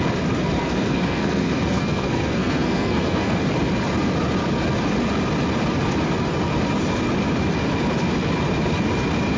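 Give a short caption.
Potato conveyors and grading line running loaded with potatoes: a steady mechanical noise of potatoes travelling along the belts and chains, with a faint steady whine above it.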